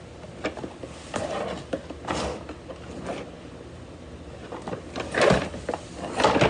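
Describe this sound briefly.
Power cord being wound around the cord hooks of an upright vacuum cleaner: scattered rustles, clicks and plastic knocks as the cord and the vacuum body are handled.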